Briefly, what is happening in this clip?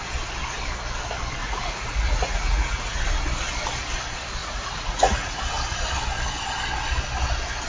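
Low, steady room tone.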